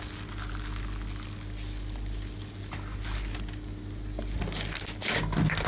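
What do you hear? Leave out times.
Glossy slime being folded, pressed and stretched by hand, giving irregular sharp crackles and clicks in clusters as air trapped in the folds pops, with softer squishing between. A faint steady hum runs underneath.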